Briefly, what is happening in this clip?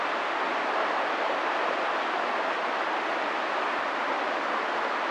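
Steady outdoor woodland ambience.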